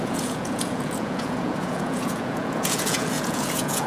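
A mouthful of burrito being chewed, with its aluminium-foil wrapper crinkling in the hands: short crackles throughout and a denser burst of crinkling about three seconds in.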